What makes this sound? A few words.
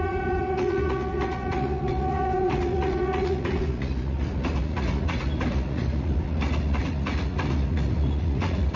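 freight train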